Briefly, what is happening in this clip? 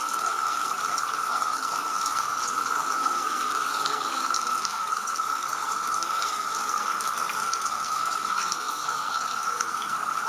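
Two-tier garden fountain, water splashing steadily from the upper bowl into the lower basin.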